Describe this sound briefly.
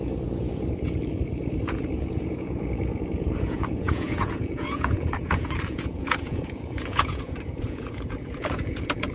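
A small fishing boat's engine running steadily, with frequent sharp clicks, knocks and scrapes from handling on board.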